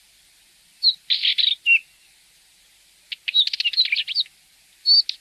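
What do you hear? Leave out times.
Northern wheatear singing: short, scratchy warbling phrases with pauses between them.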